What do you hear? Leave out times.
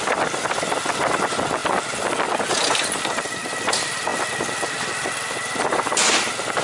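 Riding in a motorbike-pulled tuk-tuk, heard from the passenger seat: the motorbike's engine running, the carriage rattling over the road, and passing traffic, with a few short hissing bursts.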